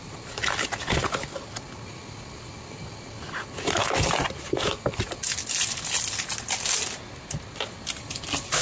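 Packaging crinkling and rustling as it is handled, in irregular bursts, loudest about three and a half to four and a half seconds in.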